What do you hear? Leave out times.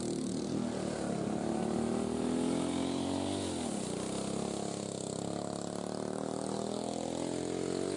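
Single-cylinder 5 hp Briggs & Stratton Raptor engine of a dirt-track racing kart at speed on a qualifying run.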